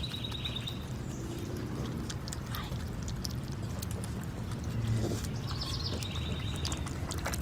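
Baby raccoons lapping and smacking at applesauce in a shallow saucer: a run of small, irregular wet clicks. A bird sings a short high trill twice, once at the start and again about five and a half seconds in.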